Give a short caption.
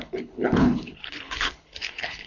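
Plastic drone propeller blades and drone parts being handled and fitted: irregular small clicks, scrapes and rustles, over a faint steady hum.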